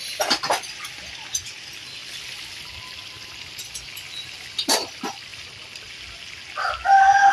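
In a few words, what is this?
rooster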